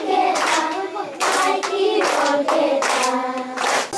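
A group of schoolchildren singing together, with hand claps in a rough rhythm about every half second.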